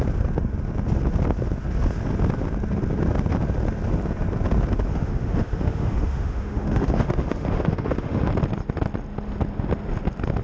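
Heavy wind buffeting the microphone over the running engine of an RNLI inshore lifeboat under way at speed, with irregular knocks and thuds throughout. A steady engine hum comes through more in the second half.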